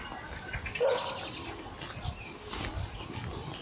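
A brief animal call about a second in, with faint high bird chirping after it and later on.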